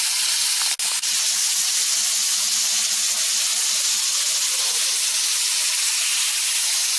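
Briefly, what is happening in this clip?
Hot-air welder for PVC-coated duct hose running: a steady hiss of hot air from its nozzle over a low steady machine hum.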